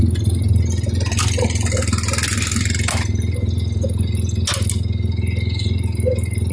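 Steady low hum of an idling vehicle engine, with scattered light clicks and rattles throughout and a few sharper ticks.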